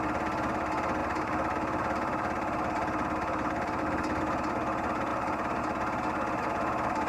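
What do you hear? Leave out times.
Harbor Freight mill-drill-lathe combination machine running a fly cutter across a workpiece on a light surfacing pass.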